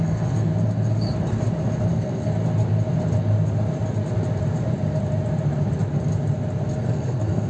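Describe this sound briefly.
Konstal 105Na tram running along its track.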